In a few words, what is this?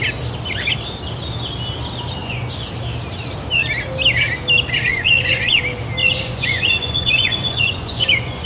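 birds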